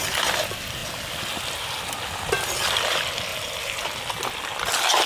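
Spiced young jackfruit and fried potatoes sizzling in a steel karai as they are fried down in the masala, with a metal ladle scraping and stirring them a few times.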